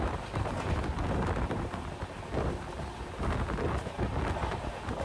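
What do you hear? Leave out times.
Passenger train running at speed, heard from an open coach door: steady rumble and clatter of the coach's wheels on the rails, with wind rumbling on the microphone.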